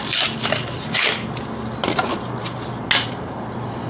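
Handling of a new Champion spark plug and its small packaging: a few short scraping rustles, then a single sharp click about three seconds in.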